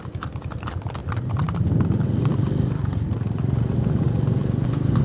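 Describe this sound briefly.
Hooves of several horses clip-clopping on a paved road, a steady run of overlapping hoof strikes.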